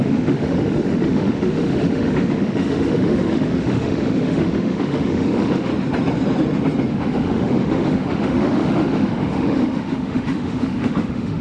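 Container freight train's flat wagons rolling past close by: a steady, loud rumble of steel wheels on rail, with clickety-clack over the rail joints. The last wagon goes by near the end and the noise eases a little.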